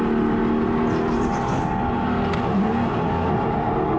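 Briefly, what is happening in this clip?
Go-kart's piped-in engine sound played from a speaker behind the seat, a steady pitched drone whose pitch rises and falls with the throttle.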